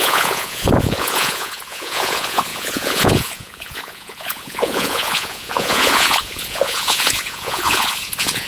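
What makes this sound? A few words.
water splashing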